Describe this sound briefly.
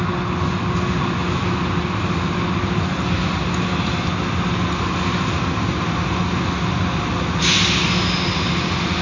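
Automatic tunnel car wash heard from inside the car: a steady machine rumble and hum, with water spraying and cloth curtains and brushes swishing over the car.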